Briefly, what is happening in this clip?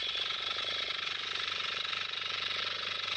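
A 6 hp single-cylinder diesel engine on a walk-behind power weeder runs steadily with a rapid, even beat while its rotor tills the soil.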